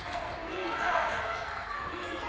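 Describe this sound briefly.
A basketball bouncing on a hardwood court, with squeaks and players' voices echoing in a large, mostly empty hall.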